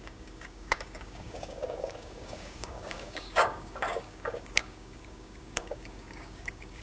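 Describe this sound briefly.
Scattered faint clicks and crinkles of square plastic retaining washers being pushed onto the threaded studs of a steel bolt plate, with light handling ticks.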